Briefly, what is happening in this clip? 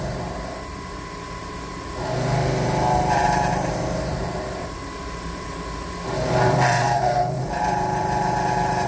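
Milling machine cutting an optic pocket into a Glock 34 pistol slide for an RMR sight: a steady machine whine.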